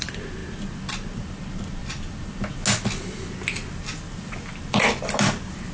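Small objects handled on a work desk: a sharp click about two and a half seconds in, then two louder clicks about half a second apart near the end, with a few faint ticks, over a faint steady low hum.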